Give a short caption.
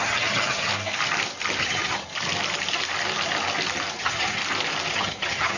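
A thin stream of tap water pouring steadily into a plastic basin of water, with a corgi's paws splashing at it now and then.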